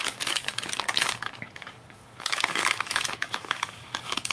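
Plastic bags of soft-plastic fishing baits crinkling as they are handled, in two spells about a second and a half each with a short pause between, then a few light clicks.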